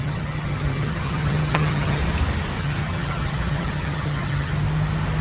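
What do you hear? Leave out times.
Steady low mechanical rumble in the background.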